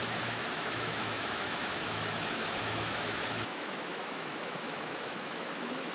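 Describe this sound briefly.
Sherman Falls, a high curtain waterfall on Ancaster Creek: a steady rush of falling and flowing water.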